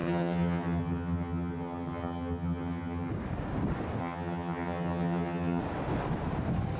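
Wind buffeting the camera's built-in microphone: an uneven low noise that swells and dips without a clear tone.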